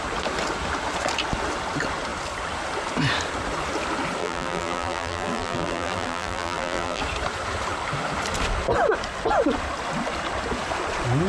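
River water flowing steadily over rocks, with a few faint clicks and, about eight and a half seconds in, a couple of short, loud, pitched cries.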